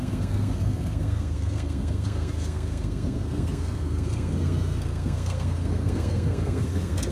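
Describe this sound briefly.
Off-road vehicle's engine running with a steady low drone as it drives a rough, rocky dirt trail.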